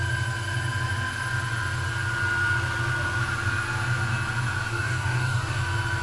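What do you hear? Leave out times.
A steady low rumbling drone with a few faint held high tones over it, unchanging throughout.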